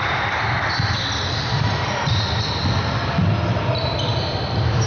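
Basketball game sounds on an indoor court: the ball bouncing, short high-pitched sneaker squeaks on the floor, and players' voices in the background.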